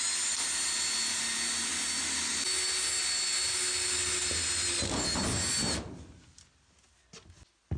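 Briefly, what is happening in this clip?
Cordless drill boring through the sheet-steel back panel of a wardrobe.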